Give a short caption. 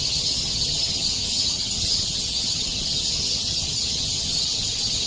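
A chorus of cicadas buzzing in a dense, steady, high-pitched drone that never lets up.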